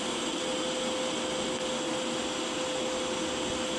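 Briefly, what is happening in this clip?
A steady shop hum runs throughout.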